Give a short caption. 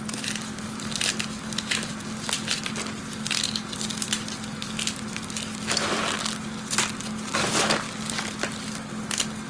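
Hands crushing and crumbling hard blocks of fresh gym chalk, with dense crackling and snapping as the pieces break and grind against each other.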